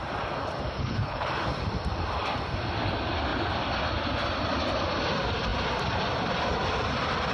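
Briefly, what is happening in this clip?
Jet airliner engines running with a steady rushing roar.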